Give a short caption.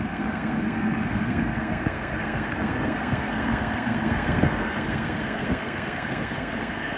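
Case 580 Super N backhoe loader's 97 hp turbo diesel engine running steadily while the machine drives.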